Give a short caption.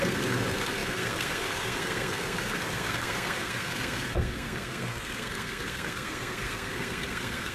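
Rain falling during a thunderstorm, a steady hiss.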